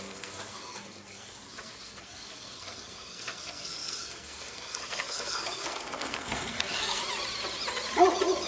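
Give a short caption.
Traxxas Slash two-wheel-drive RC truck's electric motor whining as it drives laps.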